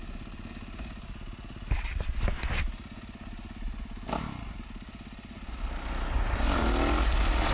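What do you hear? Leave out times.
Yamaha WR450F four-stroke single-cylinder dirt bike engine on a woodland trail, revving up and down with a few sharp knocks from the bike over bumps.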